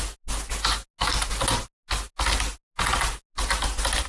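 Typing on a computer keyboard: short runs of quick keystrokes with sudden silent gaps between them.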